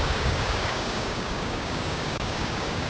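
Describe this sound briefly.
Steady rushing of water from the waterfall's cascades, an even hiss.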